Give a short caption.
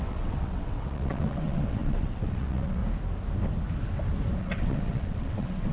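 Wind buffeting the microphone of a rider on a moving bicycle: a steady low rumble.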